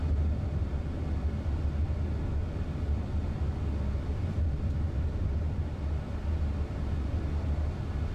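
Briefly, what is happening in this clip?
Road and tyre noise inside the cabin of a Waymo Jaguar I-PACE, an electric car, driving along a city road.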